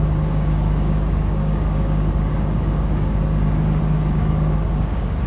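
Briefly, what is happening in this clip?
Steady road and engine rumble heard from inside a moving vehicle's cabin.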